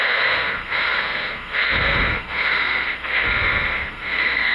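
A person breathing heavily close to the microphone, a hissing breath about every second.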